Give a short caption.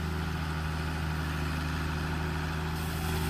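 Massey Ferguson tractor's diesel engine running steadily as it pulls a loaded sand trolley. After a cut, a Hitachi wheeled excavator's diesel engine running as it digs and dumps sand into the trolley.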